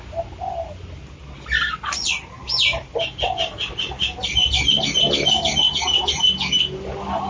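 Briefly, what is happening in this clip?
Ayam Cemani chickens making low calls in their pen. High chirps come in.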